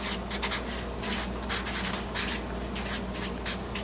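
Felt-tip marker writing letters on a sheet of paper: a quick run of short, faint strokes, one after another.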